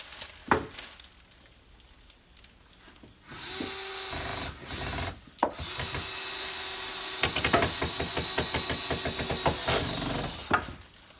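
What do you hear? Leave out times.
Cordless drill driving a screw into a wooden deck board: two short bursts.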